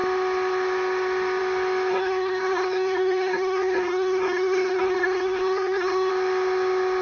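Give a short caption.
Film projector running: a steady motor whine made of several even tones.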